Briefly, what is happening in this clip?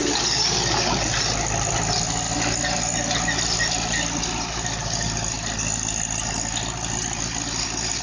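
Ursus C-360 tractor's four-cylinder diesel engine running steadily under load while pulling a mounted plough through stubble.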